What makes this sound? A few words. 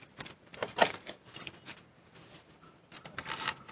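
rooster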